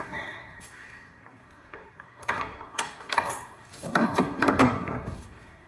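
Metal sliding bolt and lock on a painted wooden door being worked open by hand. Scattered clicks build into a louder spell of metallic rattling about four seconds in.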